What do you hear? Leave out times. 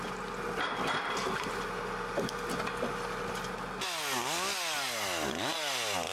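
Two-stroke chainsaws of about 50 cc running in a string of short clips. The engine pitch rises and falls as they rev and cut through wood, with a steadier stretch of running in between.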